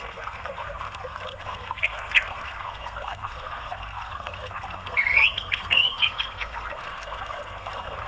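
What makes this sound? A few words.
thrush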